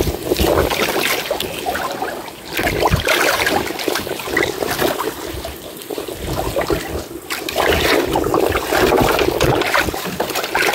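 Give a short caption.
Choppy water slapping the hull of a small wooden outrigger boat, with irregular knocks and clatter as a gill net and its floats are hauled aboard and worked by hand.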